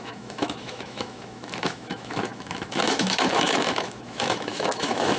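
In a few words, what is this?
packaging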